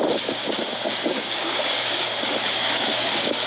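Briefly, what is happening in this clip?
Choppy floodwater surging over a stone waterfront walkway in strong wind: a steady rush of wind and water.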